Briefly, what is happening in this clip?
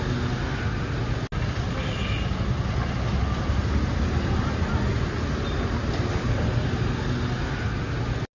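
Steady, loud rumble and hiss of outdoor road traffic.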